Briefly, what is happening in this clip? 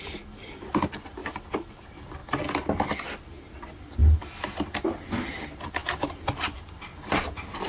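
Handling noise from wiring being worked into a steam iron's plastic base: irregular plastic clicks and rustling, with a few sharp clicks standing out.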